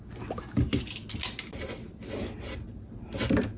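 Fabric and a clear acrylic quilting ruler being shifted and pressed flat on a cutting mat: rubbing, scraping handling sounds in two spells, with a sharp click about one and a half seconds in.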